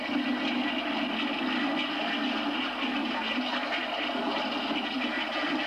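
Audience applauding steadily, heard through a worn, water-damaged video tape recording.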